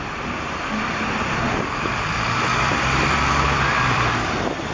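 Street traffic: vehicle engines running close by, with a low engine hum over a steady hiss. The hum builds about one and a half seconds in and eases near the end.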